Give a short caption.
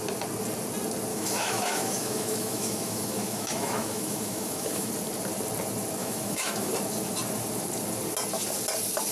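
Chili paste (cili boh) frying in hot oil with crisped shallots, garlic and lemongrass, with a steady sizzle.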